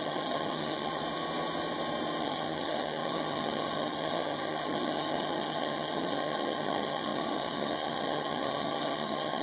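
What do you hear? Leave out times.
Camera drone's propellers and motors running steadily in flight: a constant buzzing whine with a high steady tone, its pitch wavering slightly as the motor speeds change.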